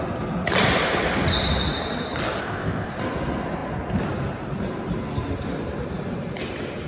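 Badminton rackets hitting a shuttlecock during a rally: sharp hits every one to two seconds, the loudest about half a second in. A brief high squeak comes around one and a half seconds in.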